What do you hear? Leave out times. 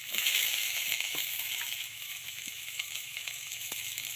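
Chopped onions and garlic sizzling in hot oil in a wok, with crackling.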